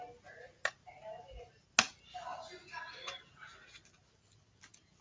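A deck of playing cards handled by hand, with a few sharp card snaps, the loudest about two seconds in, and faint mumbling.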